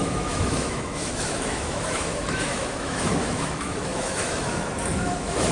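A table tennis rally: scattered light clicks of the ball on the paddles and table over a steady, loud noisy rumble of the hall.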